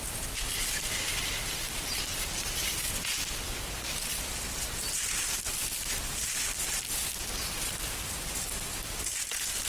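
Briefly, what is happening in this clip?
Dry sand-cement mixture being dug into and crumbled by hand: gritty crunching and hissing of grit sifting, swelling and fading with each handful, with a few sharp cracks as lumps break.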